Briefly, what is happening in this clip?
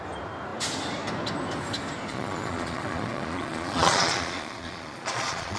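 Heil Half Pack Odyssey front-loader garbage truck running steadily while its forks hoist a dumpster over the cab.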